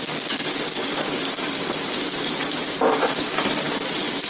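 Sliced ginger sizzling in hot peanut oil in a wok on high heat: a steady hiss with many small crackles, briefly louder about three seconds in.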